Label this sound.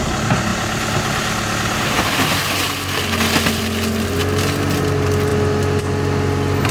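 excavator engine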